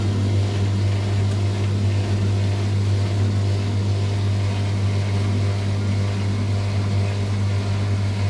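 LUX front-loading washing machine running with its back panel off: the motor hums steadily as it turns the drum through the belt and large drum pulley.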